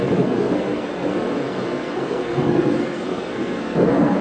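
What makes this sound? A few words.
thunder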